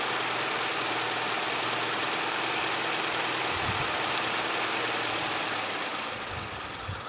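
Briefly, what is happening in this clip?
A 1935 Austin 12/4's four-cylinder side-valve engine running steadily under the open bonnet.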